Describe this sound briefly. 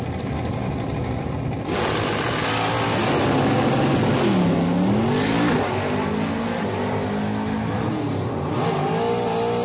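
Drag-racing car engine running at high revs.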